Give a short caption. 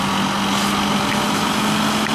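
Fire engine's engine running steadily, a low drone that creeps slightly higher in pitch.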